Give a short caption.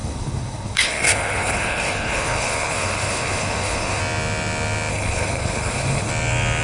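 Kiki New Gain NG-110 cordless metal-bodied hair clipper.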